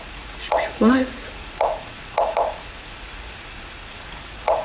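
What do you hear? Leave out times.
Online chess move sounds from lichess.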